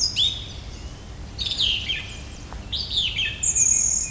Smetanovy sady, Olomouc
early morning in Smetanovy sady